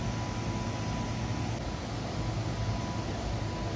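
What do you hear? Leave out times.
Industrial glove-washing machinery running steadily: a continuous low hum with a thin, steady tone above it.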